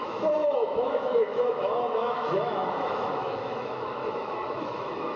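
Crowd chatter in an echoing sports hall, with bits of an indistinct voice over it in the first half.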